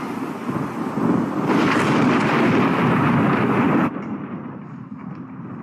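Thunder rumbling, swelling louder about two seconds in, then cut off abruptly about four seconds in. A much quieter low steady hum follows.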